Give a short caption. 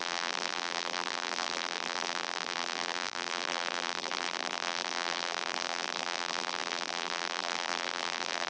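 Floodwater from a steep gully gushing out of a stone-walled opening over a concrete channel edge onto rocks: a loud, steady rush of water.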